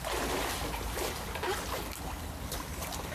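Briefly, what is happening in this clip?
Water lapping and splashing against a paddleboard as a person shifts their weight on it.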